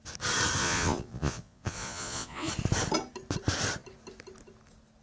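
Close rustling and rubbing, broken by several sharp knocks: cloth and the recording device being handled right at the microphone.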